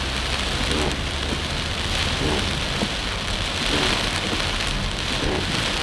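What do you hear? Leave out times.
Heavy rain falling on a car's windshield and roof, heard from inside the car as a steady hiss with scattered drop taps, over the car's low road rumble.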